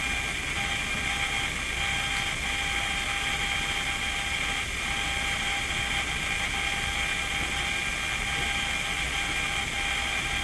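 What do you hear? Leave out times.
Steady mechanical hum with a constant high whine, unchanging throughout, like a running motor or fan.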